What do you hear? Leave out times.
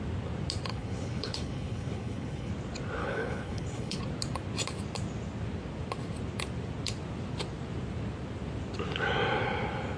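Scattered light clicks and clinks of a metal spoon, a glass jar and a steel mug being handled, with soft rustling in between, as coffee is spooned out of the jar.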